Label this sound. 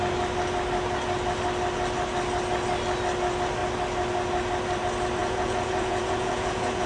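crane engine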